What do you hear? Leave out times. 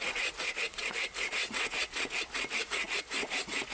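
Agawa Canyon BOREAL21 folding saw cutting through dry, dead wood with quick, even back-and-forth strokes.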